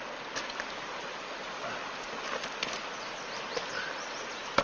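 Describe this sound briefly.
Stream flowing steadily, with a large fish being clubbed with a wooden stick.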